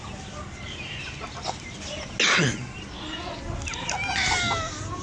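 Aseel chickens clucking and calling softly, with one sudden loud, short sound that falls sharply in pitch about two and a half seconds in.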